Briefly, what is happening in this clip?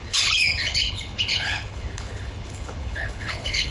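Rainbow lorikeets and little corellas screeching and chattering.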